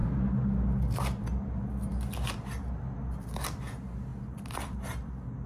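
Kitchen knife slicing green peppers on a cutting board: a series of sharp taps of the blade against the board, roughly one a second.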